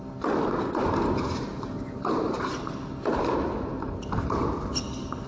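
Tennis rally on an indoor hard court: a series of sharp racket strikes and ball bounces, about one a second, each with a short echo.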